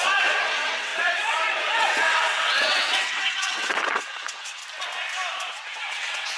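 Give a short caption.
Footballers shouting and calling to each other across an outdoor pitch.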